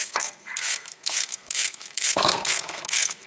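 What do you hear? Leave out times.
Carrots being grated by hand on a small handheld grater.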